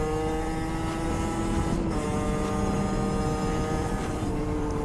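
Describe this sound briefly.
Small two-stroke 50cc dirt bike engine, stock, heard from on the bike while riding. It revs up hard.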